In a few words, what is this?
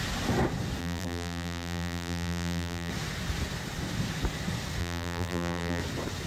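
storm wind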